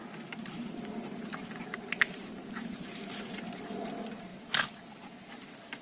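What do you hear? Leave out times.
A small dog rustling and pawing through dry fallen leaves while hunting a chipmunk, with a few sharp clicks.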